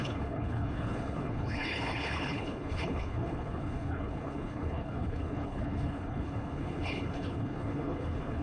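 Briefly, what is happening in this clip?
Diesel railcar idling while stopped at a station: a steady engine hum with a held low tone.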